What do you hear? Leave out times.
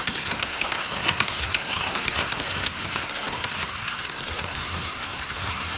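HO scale model trains rolling across a truss bridge on KATO Unitrack: a fast, dense clatter of small wheels over the rail joints, with a hiss of running gear.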